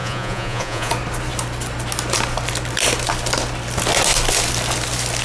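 Trading cards and card packaging being handled, crinkling and rustling, with a sharp snap about three seconds in and a quick cluster of clicks just over a second later.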